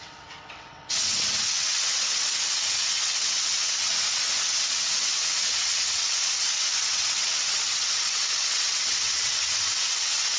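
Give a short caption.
Iwata AirGunsa 1.3 mm air spray gun hissing as it atomises clear coat.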